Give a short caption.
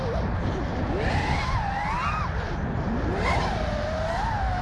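Brushless motors and propellers of a 5-inch FPV freestyle quadcopter (Impulse RC Apex, Hyperlite 2207 motors) whining. The pitch swoops up and down as the throttle is punched and chopped through flips and rolls, over a steady low rumble.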